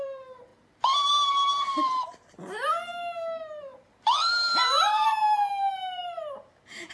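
Chihuahua howling: about four long drawn-out howls in a row, each rising quickly then sliding slowly down in pitch, with short pauses between them.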